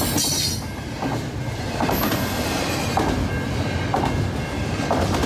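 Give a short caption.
Double-stack container freight train rolling past close by: a steady rumble of the cars with the wheels clicking over the rail joints in an even rhythm.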